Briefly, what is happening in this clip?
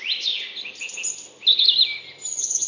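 Small songbirds singing in the forest.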